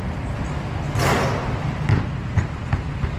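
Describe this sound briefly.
Basketball bouncing on an outdoor court and striking the rim and backboard during shooting: single sharp thuds and bangs at uneven intervals, over a steady low rumble.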